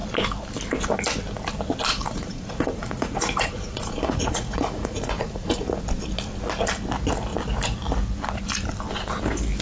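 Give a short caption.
Close-miked chewing and eating by hand: a person chewing rice and curried meat, with frequent sharp wet smacks and crunchy clicks.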